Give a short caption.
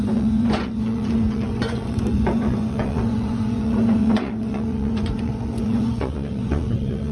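Fishing boat's engine running with a steady hum, overlaid by frequent irregular knocks and clatter.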